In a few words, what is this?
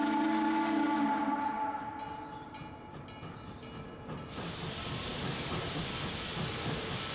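steam locomotive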